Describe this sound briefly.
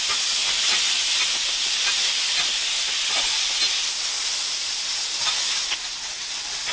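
Sliced pork belly sizzling steadily on a hot iron teppan griddle. Metal spatulas clack and scrape on the plate now and then as the pork is turned and pushed together.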